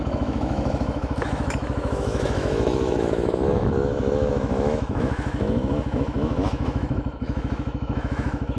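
Two-stroke single-cylinder engine of a Yamaha Blaster ATV idling steadily with a rapid, even pulse. Between about one and a half and four and a half seconds in, another engine revs up and down a few times.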